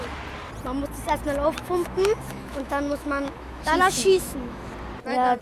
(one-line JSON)
{"title": "how to use a waterpistol", "date": "2011-04-26 11:02:00", "description": "kids talking about their waterpistols", "latitude": "52.55", "longitude": "13.38", "altitude": "41", "timezone": "Europe/Berlin"}